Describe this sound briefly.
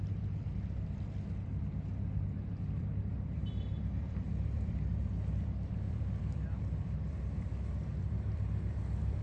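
Cessna 180J Skywagon floatplane taxiing on the water, its six-cylinder piston engine and propeller running in a steady low drone.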